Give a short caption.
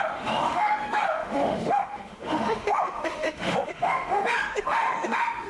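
Dachshund barking and yipping in rough play as it wrestles and mouths a person's hand: a quick, unbroken string of short barks.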